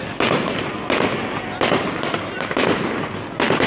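Aerial fireworks bursting overhead: a string of sharp bangs about two a second, several coming in quick pairs.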